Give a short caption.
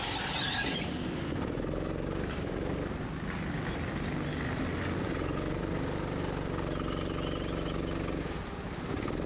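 Go-kart motor running from on board the kart, its pitch climbing and dropping again and again as the kart speeds up along straights and slows for corners.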